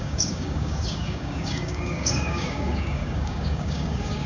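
Small birds chirping in short, repeated calls, with a brief held whistle about halfway through, over a steady low rumble.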